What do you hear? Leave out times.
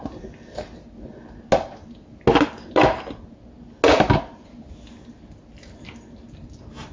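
A spoon knocking and scraping against a plastic container and the rim of a stainless steel saucepan as chicken pieces are tipped into thick sauce.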